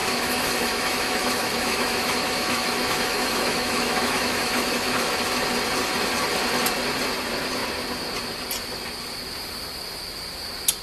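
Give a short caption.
Metal lathe with a quarter-inch carriage bolt held in its three-jaw chuck: a few clicks.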